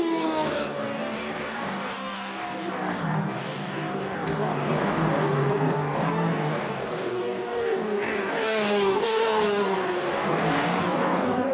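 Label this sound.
race car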